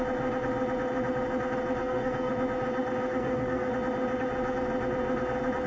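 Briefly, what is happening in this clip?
Electric vibration massage machine running steadily with the patient's feet on it: a constant motor hum with one strong, steady tone and its overtones.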